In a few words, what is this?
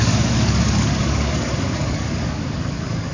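traffic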